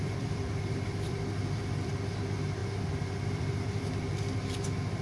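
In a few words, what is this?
file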